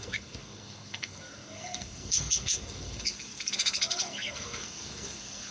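Budgerigars chirping: three loud, sharp chirps about halfway through, then a quick run of short chirps, amid softer chatter.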